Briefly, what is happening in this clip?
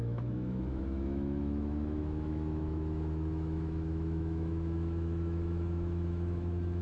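Bass boat's outboard motor under way, with rough wind and water noise and a few sharp knocks.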